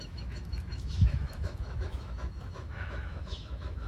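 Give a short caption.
Akita dogs panting steadily.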